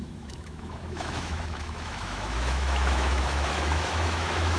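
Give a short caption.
Outboard motor on an aluminium workboat idling with a steady low hum.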